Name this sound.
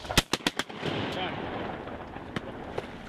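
shotgun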